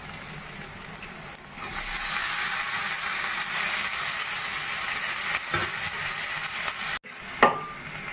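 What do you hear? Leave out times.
Egg and onion-tomato masala sizzling in hot oil in a kadai while a spatula stirs and scrapes against the metal pan.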